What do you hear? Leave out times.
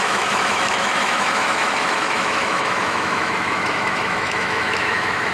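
Ford F-550 dump truck's engine idling steadily, growing gradually quieter.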